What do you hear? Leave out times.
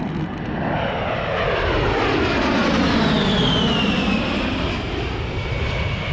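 A-10 Thunderbolt II jet flying low overhead.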